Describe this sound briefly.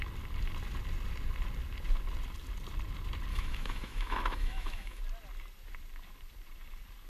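Mountain bike riding down a dirt forest singletrack: a steady low rumble of wind on the camera microphone and tyres on the trail.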